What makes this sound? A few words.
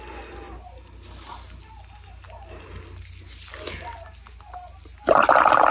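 blowing bubbles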